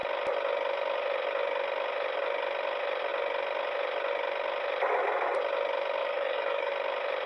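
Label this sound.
toy motor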